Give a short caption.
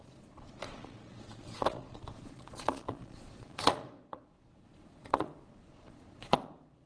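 Risen bread dough being kneaded and punched down by hand.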